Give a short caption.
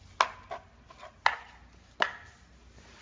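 Sharp, irregular clicks and knocks, about eight in all, with soft fabric rustling in between, from a zombie-baby Halloween toy and its handling on a hard floor.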